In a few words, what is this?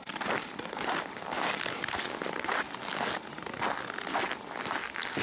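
footsteps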